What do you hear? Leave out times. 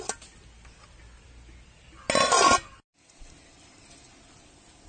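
Aluminium cooking pot and its perforated lid clinking and clattering as the pot of rice water is set on a wood fire.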